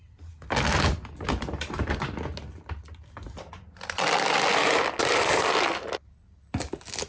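Dry dog kibble rattling and clicking, then poured in a loud rush for about two seconds, with more rattling near the end.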